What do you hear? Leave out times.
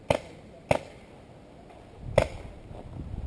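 Paintball marker shots.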